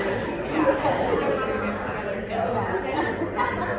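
Audience chatter in a recital hall: many overlapping voices talking at once at a steady level, with no single speaker standing out.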